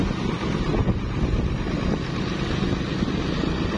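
Wind buffeting the microphone of a moving motorcycle, over the steady running of motorcycle engines.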